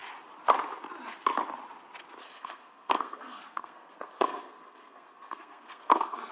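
Tennis ball struck by rackets in a serve and rally: a series of sharp pops, about five clear strikes one to two seconds apart, with fainter ticks between.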